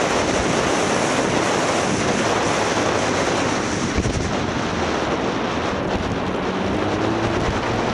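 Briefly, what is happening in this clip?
Wind rushing over the microphone of a moving motorcycle, with the engine note underneath.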